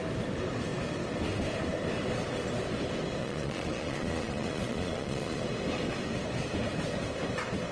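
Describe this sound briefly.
Container wagons of a long JR Freight train rolling past close by.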